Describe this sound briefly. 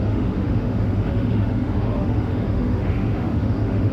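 Steady rushing roar of a powder-coating booth with an electrostatic powder gun spraying a base coat onto a hanging steel tumbler.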